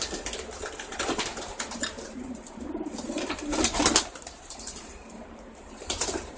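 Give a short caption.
Racing pigeons bathing in a shallow tub of water: several short bursts of wing-flapping and splashing.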